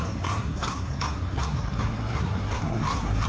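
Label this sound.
horse hooves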